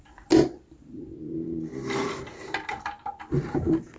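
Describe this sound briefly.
Phone handling noise: rubbing, knocks and clicks as the phone is moved about and set down.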